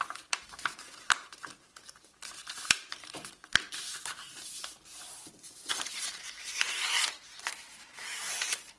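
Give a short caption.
A sheet of white paper rustling and crackling as hands slide it and crease it into folds, with sharp crisp clicks as creases are pressed down.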